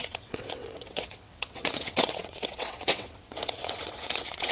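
Small bags of washers crinkling and rustling as hands rummage through a plastic parts tub, with scattered light clicks.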